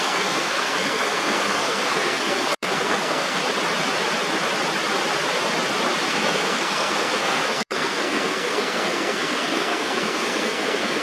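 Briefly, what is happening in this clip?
Steady rush of water pouring over a small weir waterfall.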